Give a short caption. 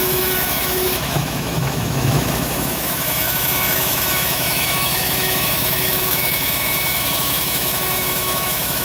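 Homemade band sawmill running steadily, its band blade ripping a teak board lengthwise.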